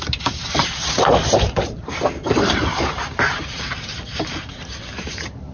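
Sheets of scrapbook paper rustling and sliding as they are handled and turned over, with one louder rustle a little over a second in.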